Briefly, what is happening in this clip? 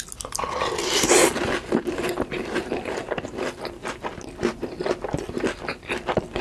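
Close-miked eating: a person chewing and crunching crispy fried food with spicy noodles, with many small crisp crackles and wet mouth sounds.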